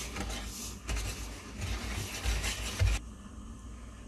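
Wire whisk stirring brown sugar and dry spices in a metal bowl: soft, irregular scratching and scraping with a few light knocks. It stops abruptly about three seconds in.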